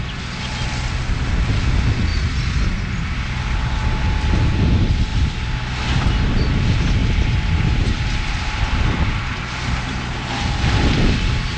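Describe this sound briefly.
Green Climber LV600 remote-controlled tracked flail mower running steadily: a constant engine drone with a few steady whining tones above it.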